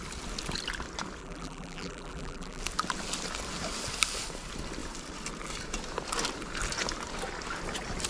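Steady rush of flowing river water, with scattered light clicks and rustles from a landing net being handled in wet grass.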